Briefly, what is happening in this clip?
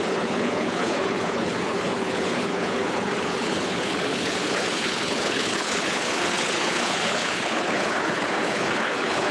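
Several mini bike engines running as the bikes race around a dirt flat track, a loud, steady mechanical din.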